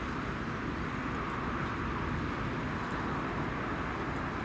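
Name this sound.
diesel locomotive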